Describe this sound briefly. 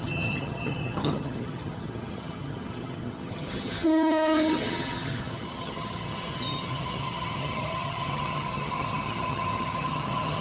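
Waratah A-set electric train leaving the platform.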